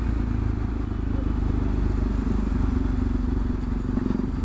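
Bajaj Pulsar NS200's single-cylinder engine running steadily under way through a replica Akrapovic full exhaust system, with wind noise over it.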